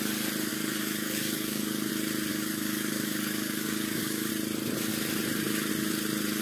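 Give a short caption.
Small stationary engine on a wooden stand running steadily at a constant speed, with an unchanging hum throughout, while rice is threshed.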